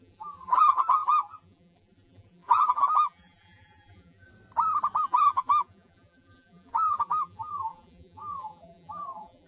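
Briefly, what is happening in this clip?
Zebra dove (perkutut) singing.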